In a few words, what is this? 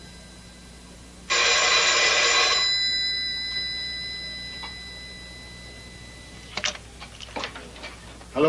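telephone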